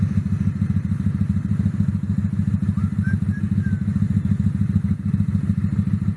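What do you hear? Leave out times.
Street traffic at a city intersection: a steady low rumble of motorcycle and vehicle engines.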